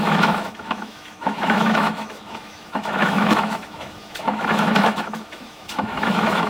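Sewer inspection camera's push cable being pulled back out of the line by hand, a sliding noise in even strokes about every second and a half.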